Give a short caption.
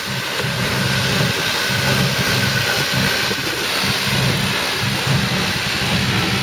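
John Deere 2850 tractor's diesel engine running steadily under load as it pulls a John Deere 342A small square baler past while baling.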